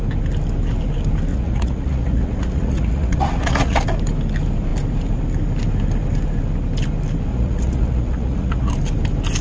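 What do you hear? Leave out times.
Chewing, with a plastic fork clicking and scraping against food a few times, over a steady low rumble inside a van's cabin.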